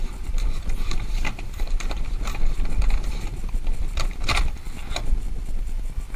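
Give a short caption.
Scattered light clicks, taps and rustles of hands fitting a mini dirt bike's front wheel: the metal axle sliding through the hub and knocking against the brake disc and spacers.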